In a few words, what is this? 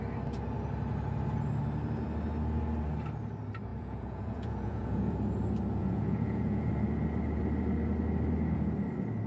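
truck engine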